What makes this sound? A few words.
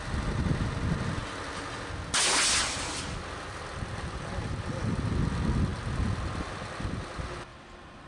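diesel locomotive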